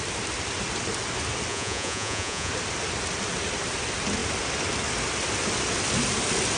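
Heavy rain pouring down steadily in a thunderstorm, an even hiss that grows slightly louder toward the end.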